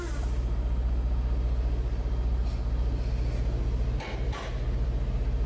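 Diesel engine of a Volvo VNL860 semi truck running steadily, heard inside the cab, with two short sharp sounds a fraction of a second apart about three and a half seconds in.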